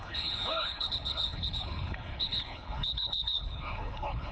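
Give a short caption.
Voices of players and spectators calling out and chattering on a sports field.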